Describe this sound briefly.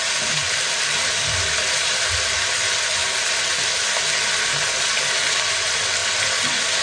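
Chopped vegetables sizzling steadily in hot oil in an iron kadhai on a gas stove.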